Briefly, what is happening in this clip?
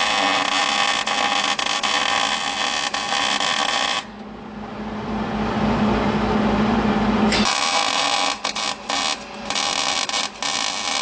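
Electric arc welder crackling steadily as the spider gears of an open rear differential are welded solid.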